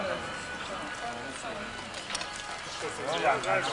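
Indistinct voices of people talking, with brief spoken phrases near the start and again in the second half.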